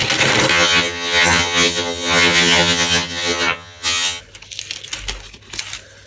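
Loose costume jewellery (glass, stone and plastic beads and metal chains) clinking and rattling as a hand rummages through a heap of it on a tabletop. The clattering is dense for about four seconds, then thins to a few scattered clinks.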